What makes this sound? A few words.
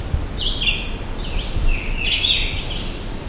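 songbird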